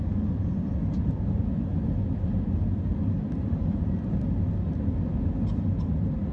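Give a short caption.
Steady low roar inside a jet airliner's cabin during the climb after takeoff: engine and airflow noise, even and unchanging.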